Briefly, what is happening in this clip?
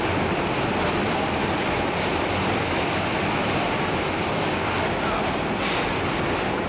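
New York City subway car running between stations, heard from inside the car: a steady loud rumble and rush of wheels on rail, with a few faint clicks.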